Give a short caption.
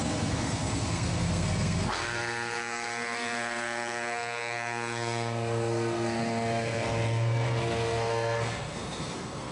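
Scania truck's diesel engine idling steadily.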